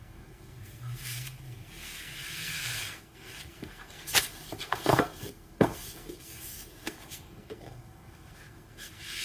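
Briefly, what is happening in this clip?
Sheets of scrapbook paper rustling and sliding as they are handled and laid down on a wooden table.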